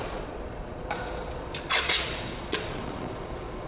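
Masking tape pulled from the roll and torn off in a few short, sharp, crackling bursts: one about a second in, a quick cluster near two seconds and one more shortly after. A low steady room hum runs underneath.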